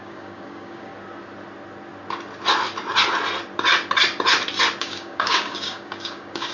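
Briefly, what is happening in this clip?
A spoon scraping and knocking against a bowl in a quick, irregular run of strokes, scooping out chocolate icing to pour over a cake.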